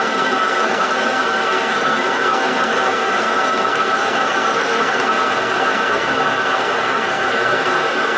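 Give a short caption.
Small benchtop metal lathe running steadily with a whine of many steady tones.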